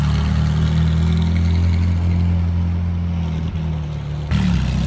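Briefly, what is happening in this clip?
Supercar engines in three clips. First a low, steady idling hum from a queue of cars that slowly grows louder.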